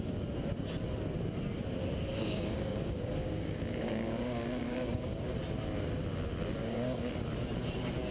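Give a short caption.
250-class motocross bike's engine at racing speed, heard up close from the bike. It revs hard, its pitch climbing and dropping again and again as the rider accelerates, shifts and backs off over the jumps and turns.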